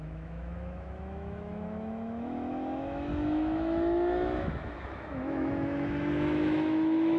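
Nissan 370Z Nismo's VQ37 V6, running with its exhaust off, accelerating hard toward the listener and getting louder. The engine note climbs, drops at an upshift about four and a half seconds in, then climbs again. The tone is deep.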